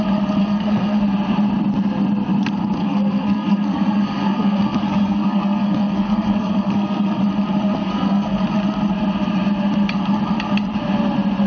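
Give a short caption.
A steady, motor-like drone with a strong constant hum and fainter tones above it, its pitch wavering slightly now and then but never stopping.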